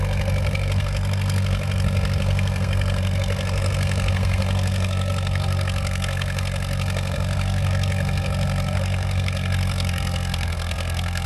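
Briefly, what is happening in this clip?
Vintage Allis-Chalmers farm tractor's engine pulling a weight-transfer sled under heavy load, running steadily.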